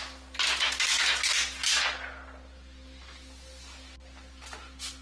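Clear plastic protective film tearing free of a laptop palm rest, then the loose sheet crinkling in the hands in a quick run of sharp rustles for about a second and a half. After that it goes quiet, with a couple of faint taps near the end.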